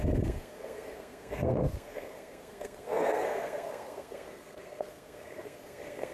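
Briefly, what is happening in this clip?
Wind gusts buffeting the microphone.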